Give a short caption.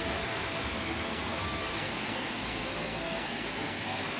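Waterfall with several streams pouring and splashing down into a pool: a steady rushing hiss.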